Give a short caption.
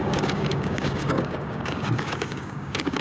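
Handling noise from a pen and a spiral-bound paper sign-in sheet at a wooden sign-in box: scattered sharp clicks and taps.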